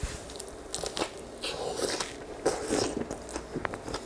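Close-miked mouth sounds of a person biting into and chewing a Subway sandwich, with scattered crunches and wet clicks.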